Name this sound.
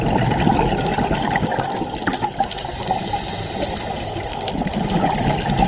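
scuba bubbles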